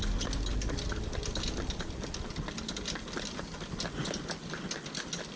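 A pony's hooves clip-clopping on a tarmac road, with the light pony cart rattling along behind: a quick, irregular run of sharp clicks. A low rumble underneath fades out about two and a half seconds in.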